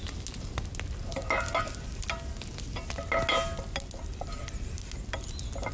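Garlic sizzling in oil in a cast-iron pan while a wooden spatula stirs and scrapes it across the pan. Two louder scrapes, about a second in and again near the middle, make the pan ring briefly. Sharp crackles from the wood fire under the grate run throughout.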